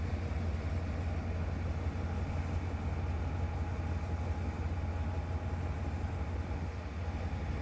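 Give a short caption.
Diesel-electric locomotive No. 4007, an Alsthom of the State Railway of Thailand, idling with a steady deep drone.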